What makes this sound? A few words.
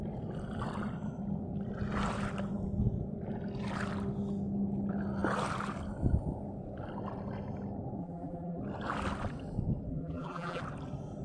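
water splashing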